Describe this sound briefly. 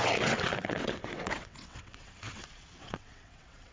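Outdoor ambience.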